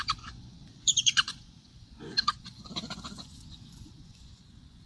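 Long-tailed macaque giving rapid high-pitched squeaks in four short bursts, each a quick run of pulses, over a faint steady high hiss.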